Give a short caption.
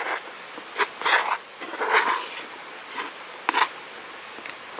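Fingers and a metal spoon stirring and scraping flour and water in a bowl, mixing sujebi dough by hand. Irregular short scratchy rustles, with sharp clicks where the spoon knocks the bowl.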